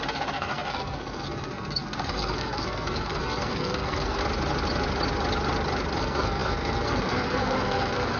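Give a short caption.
Engine running after being turned over with its clogged fuel filter freshly cleaned, run to see whether more debris comes through from the dirty tank.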